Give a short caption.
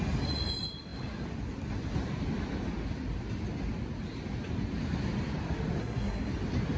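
Long freight train of autorack cars rolling past at close range: a steady rumble and rattle of steel wheels on the rails.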